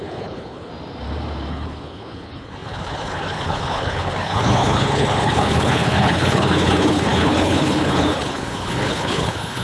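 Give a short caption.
Heavy off-road truck's diesel engine revving hard under load, its note rising and falling.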